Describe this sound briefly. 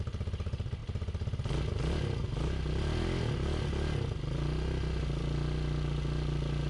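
Single-cylinder four-stroke engine of a 2021 Tao Tao TBR7 dirt bike, freshly started on choke, being revved again and again with the throttle.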